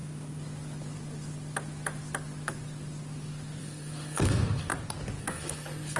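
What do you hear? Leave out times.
Table tennis ball play: a few light, evenly spaced ball clicks.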